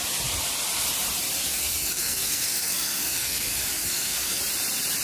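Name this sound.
waterfall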